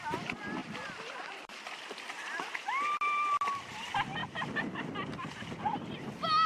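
Water splashing as a person at the back of a raft kicks her legs in the river to push it along, with voices calling out: one held call about three seconds in and another near the end.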